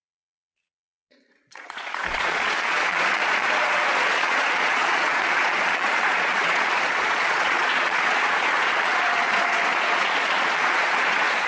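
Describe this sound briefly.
Audience applause.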